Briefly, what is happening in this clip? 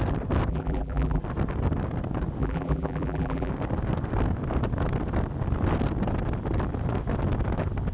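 Wind buffeting the microphone on a moving Moto Guzzi Bellagio, with its V-twin engine running steadily underneath at a constant cruising pace.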